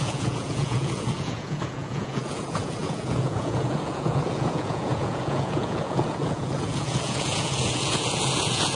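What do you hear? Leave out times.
Water gushing steadily from a tubewell outlet pipe and rushing into an irrigation channel.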